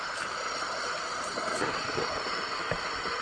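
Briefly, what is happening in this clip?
Crickets and other night insects chirping steadily, with a few faint clicks.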